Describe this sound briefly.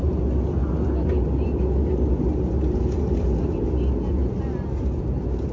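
Airliner engine and cabin noise heard from inside the cabin as the plane moves on the ground: a loud, steady low rumble.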